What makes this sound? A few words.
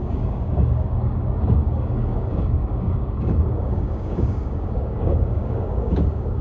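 train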